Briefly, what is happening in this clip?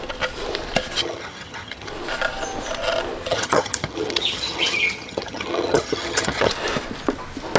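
Clinks and knocks of a steel plate being handled on a wooden stool.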